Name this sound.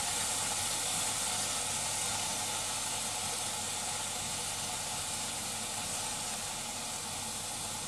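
frying food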